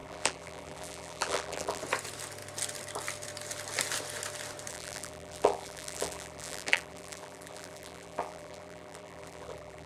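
A cat rummaging head-first through a plastic basket of toys: irregular rustling and crinkling, with scattered small clicks and knocks as the toys are pushed about.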